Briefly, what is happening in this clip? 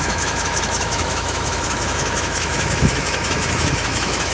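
Diesel engine driving a new tube well's pump, running steadily while the well pumps water.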